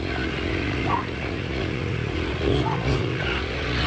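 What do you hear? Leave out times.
Dirt bike engine running as it is ridden over rough ground, the revs rising and falling, with stones clattering and scraping under the tyres.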